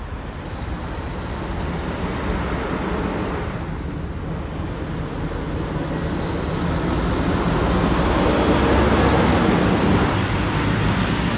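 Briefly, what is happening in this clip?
Traffic on a wet road: cars passing with tyre hiss, and a long-hood semi truck's diesel engine.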